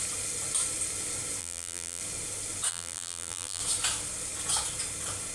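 Tomato masala with ground spices frying in oil in an open aluminium pressure cooker: a steady soft sizzle, broken by half a dozen short sharp clicks. The masala has cooked down to where the oil has separated.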